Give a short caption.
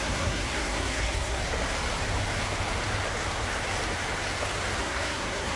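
Steady, even hiss of water, with no distinct events.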